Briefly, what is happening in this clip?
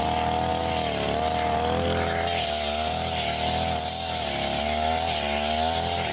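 Backpack brush cutter's small engine running at speed while it cuts tall grass, its pitch rising and falling over and over.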